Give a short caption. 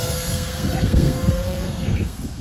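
Radio-controlled model airplane's motor whining as it flies overhead.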